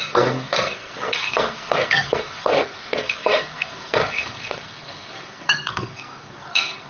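Beef sizzling in a hot steel wok while a utensil stirs it, scraping and knocking against the pan. The strokes come thick and fast for about five seconds, then thin out.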